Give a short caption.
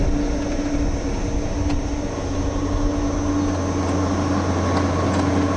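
Heavy truck engine approaching on a dirt road, a steady drone with a low rumble that grows louder as the truck nears.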